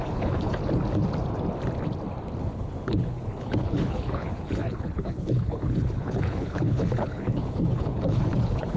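Small waves lapping and slapping against the hull of a sit-on-top kayak, with wind buffeting the microphone and a scatter of short knocks, the sharpest about three seconds in.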